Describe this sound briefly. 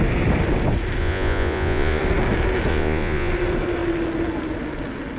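Wind buffeting the microphone over the rumble of a mountain bike rolling down a dirt trail.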